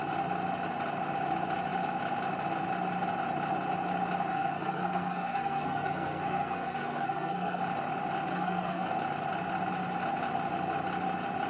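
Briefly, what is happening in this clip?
Drill press running steadily with a strong, even whine, its bit drilling into stainless steel.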